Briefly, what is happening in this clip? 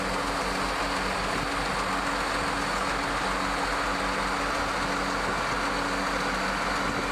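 Armored vehicle engine idling steadily, a low even hum with a fast low pulse beneath it.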